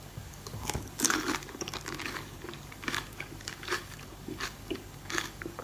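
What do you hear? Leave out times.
Close-miked eating of pani puri: crisp fried puri shells crunching and being chewed in the mouth, many short irregular crunches throughout.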